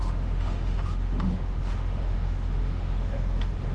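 Two metal spatulas clinking and scraping on a large flat griddle (tawa) as pieces of chicken chaap are chopped and turned in frying oil, in irregular sharp clinks. A steady low hum runs underneath.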